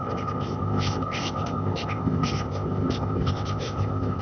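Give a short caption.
Black felt-tip pen writing on sketchbook paper: many short scratchy strokes in an uneven rhythm as the letters are drawn, over a steady faint hum.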